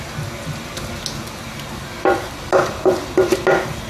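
A wooden spoon scraping a thick minced-meat mixture out of a mixing bowl into a glass baking dish, with about six quick knocks of the spoon against the dishes in the second half.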